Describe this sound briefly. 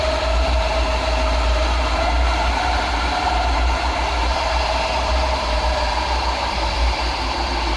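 MAX light rail train running along the track: a steady low rumble.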